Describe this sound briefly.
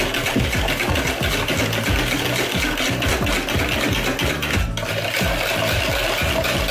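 Metal wire balloon whisk beating a creamy batter in a plastic bowl: a fast, steady clatter and scrape of the wires against the bowl.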